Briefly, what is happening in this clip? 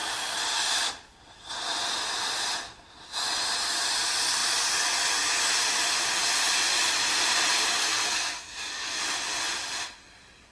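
Freshly silver-soldered copper model boiler being quenched while still hot.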